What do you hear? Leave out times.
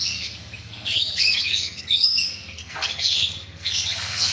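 Flock of lovebirds chirping and chattering continuously in short, rapid high calls.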